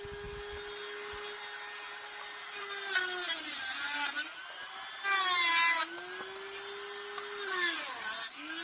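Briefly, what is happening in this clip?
Handheld rotary tool (Dremel-type) running at high speed with a steady whine while cutting and grinding the corners off plastic vacuum-motor mounts. Its pitch dips each time the bit bites into the plastic and comes back up as it is eased off.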